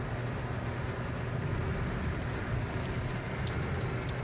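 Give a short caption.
Steady road and engine noise heard from inside a car cruising at motorway speed: an even, low rumble with tyre roar. Light high clicks from inside the cabin sound now and then.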